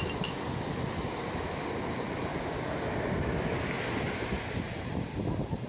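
Ocean surf breaking, with wind buffeting the microphone. Shortly after the start come two light glassy clinks as the absinthe glass is handled.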